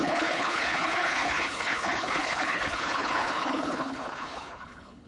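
Toilet flushing: a sudden rush of water that runs steadily for about five seconds, then dies away.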